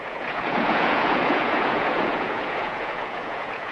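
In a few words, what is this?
river rapids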